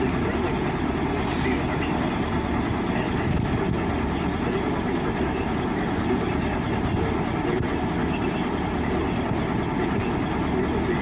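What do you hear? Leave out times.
Steady low hum of road traffic and a nearby idling vehicle.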